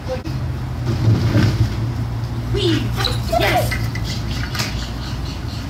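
A steady low hum, with faint, muffled short calls heard through window glass, mostly in the middle of the stretch.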